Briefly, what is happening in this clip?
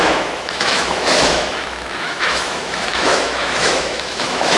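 A karateka performing a kata: bare feet stepping and sliding on foam mats, and a cotton karate uniform swishing with each technique, in short irregular bursts.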